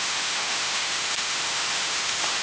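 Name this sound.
rain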